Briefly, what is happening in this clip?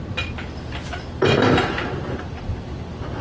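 Glazed stoneware pottery clinking and knocking as pieces are picked up and set down on wooden shelves and against one another. About a dozen short knocks come at irregular intervals, a few of them sharper and louder than the rest.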